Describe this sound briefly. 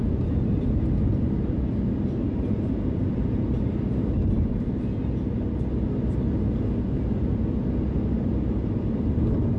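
Steady road and engine rumble heard inside the cabin of a car cruising at highway speed.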